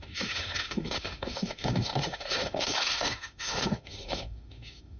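Paper instruction booklet rustling and crinkling as it is closed and turned over in the hands: a run of uneven paper strokes, loudest about three seconds in, dying away near the end.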